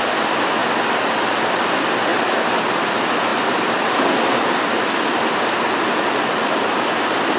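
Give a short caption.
Rain falling steadily in a tropical storm, an even, unbroken hiss.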